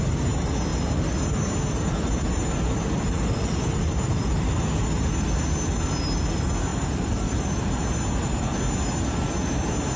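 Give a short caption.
Jet aircraft engine running steadily at an airport: an even rushing noise with a thin high whine over it.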